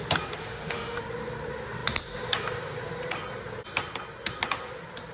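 Air hockey puck clacking off plastic mallets and the rails of a Galaxy Collision air hockey table during a rally: an irregular run of sharp clacks, several a second at times, over a steady hum.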